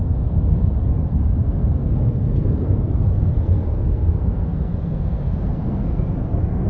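Boeing 737-800 airliner's CFM56-7B jet engines heard from the ground as the plane flies past at a distance: a steady low rumble.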